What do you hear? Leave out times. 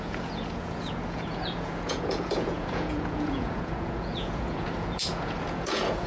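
A few sharp clicks and knocks from hands handling a potted bonsai and its branches.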